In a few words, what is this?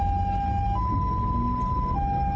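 ambulance siren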